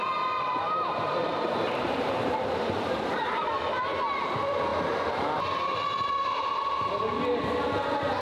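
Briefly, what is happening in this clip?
Many children shouting and calling out at once, a steady din of voices in an indoor swimming pool hall, with water splashing from their kicking.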